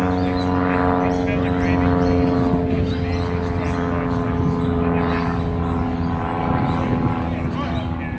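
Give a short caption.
A steady engine drone with several held tones, its pitch sinking slightly, with faint voices in the background.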